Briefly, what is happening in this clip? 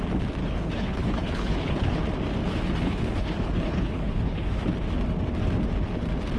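Heavy rain falling steadily on a car, heard from inside the cabin, with a faint steady hum underneath.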